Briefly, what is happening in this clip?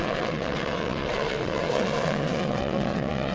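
F/A-18 Hornet fighter jet flying a demonstration pass.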